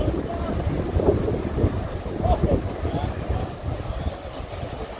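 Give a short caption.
River rapids rushing steadily, with wind buffeting the microphone.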